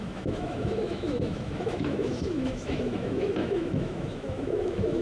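Pigeons cooing over and over, with a few sharp knocks scattered through.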